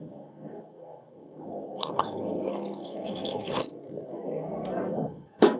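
Milk pouring into a steel pan of hot cooked grated bottle gourd: a wet pour that gets louder about one and a half seconds in and dies away near the end. A single sharp knock follows near the end.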